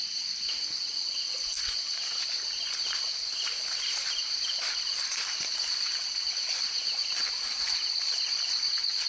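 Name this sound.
insects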